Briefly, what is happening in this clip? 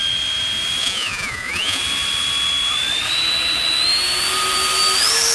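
Twin 120 mm electric ducted fans of a Skymaster A-10 RC jet spooling up on the takeoff run.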